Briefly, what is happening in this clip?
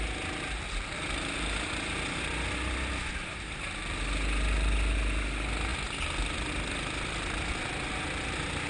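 Go-kart engine heard from on board the kart, its pitch rising and falling as it revs up and down through the corners, with a heavy low rumble throughout.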